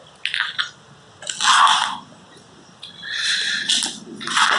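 Slow footsteps crunching and scraping on a gritty, debris-strewn concrete floor, about four steps spaced a second or so apart.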